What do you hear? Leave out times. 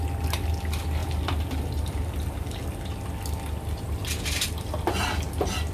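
Kitchen clatter at a beef-offal stall: scattered knocks and clinks of a cleaver, ladles and a wire strainer against a wooden chopping block and steel pots, over a steady low hum. The knocks come singly.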